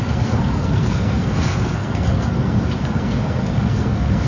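Steady low rumble of a Shinkansen bullet train running at speed, heard from inside the passenger cabin.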